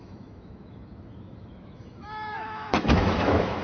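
An L118 105 mm light gun fires a single blank salute round about three seconds in: one sharp boom followed by about a second of rumbling echo.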